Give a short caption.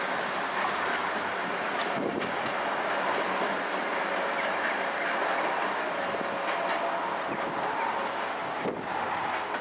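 Class 175 diesel multiple unit running under power at the platform.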